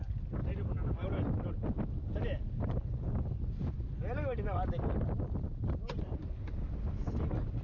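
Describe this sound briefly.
Wind rumbling on the microphone over the wash of choppy sea around a small open fishing boat, steady throughout. Brief snatches of voices come and go.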